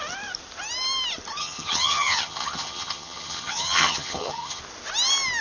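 Two-week-old kittens mewing: about eight short, high-pitched calls, each rising and then falling in pitch.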